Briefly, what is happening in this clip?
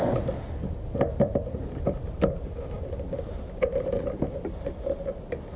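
Scattered light clicks and knocks of a grey PVC junction box being handled and pushed onto a PVC conduit riser, with wires being fed into it, over a steady low rumble.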